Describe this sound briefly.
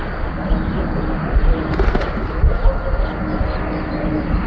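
Dove cooing, a low call held in two stretches, over steady outdoor background hiss with a few low bumps.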